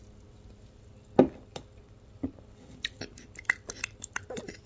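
Wet mouth sounds after a swig of soda: one sharp click about one and a half seconds in, then a run of small lip smacks and tongue clicks that grows busier near the end.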